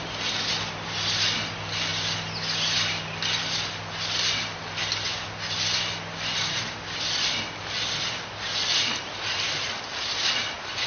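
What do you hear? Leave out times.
Two-man crosscut felling saw being pulled back and forth through a sycamore trunk.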